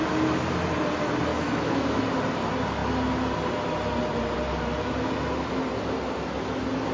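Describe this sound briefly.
Zamboni ice resurfacer running, its engine giving a steady hum over a constant noisy wash.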